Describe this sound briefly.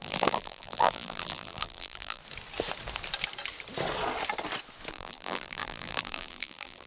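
Cramponed climbing boots crunching, kicking and scraping on snow, ice and rock in irregular steps while descending on a rope, with knocks and rustling of clothing and gear close to the microphone.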